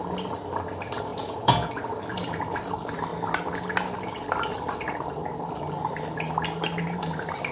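Stainless steel stockpot of liquid at a rolling boil on an electric stove, bubbling and popping steadily, with one sharper knock about one and a half seconds in.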